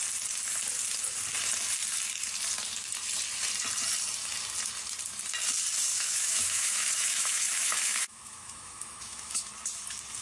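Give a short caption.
Sous-vide-cooked steak searing in a hot pan.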